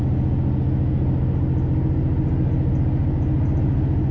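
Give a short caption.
Detroit Series 60 12.7-litre inline-six diesel of a semi truck holding a steady drone at highway cruise, heard from inside the cab. The engine has a newly replaced turbocharger and exhaust manifold.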